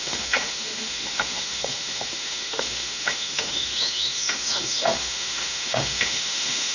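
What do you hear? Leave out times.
Grated garlic and carrot sizzling in margarine in a pot, with a spoon stirring and scraping the pan bottom in frequent short strokes.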